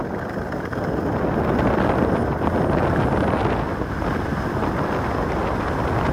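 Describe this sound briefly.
Wind rushing over a handheld phone's microphone during a downhill ski run, mixed with the skis sliding over packed snow.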